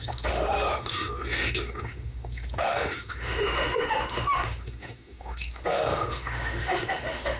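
A man chewing a stale Paqui One Chip, the very hot chili tortilla chip, in irregular bursts of mouth noise with short crackles; the loudest bursts come about two and a half and five and a half seconds in.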